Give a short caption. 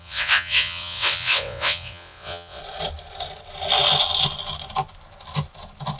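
Old black tape being peeled and torn off a rusty machete's riveted handle in irregular rips and crackles. Several dull knocks against the wooden workbench come in among them.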